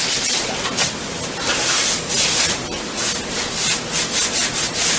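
Hands being wiped and rubbed together with a wet moist towelette: runs of quick, soft, swishing strokes.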